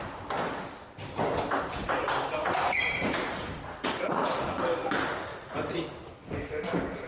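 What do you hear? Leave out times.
Table tennis ball clicking back and forth off rackets and the table in rallies, with short pauses between points.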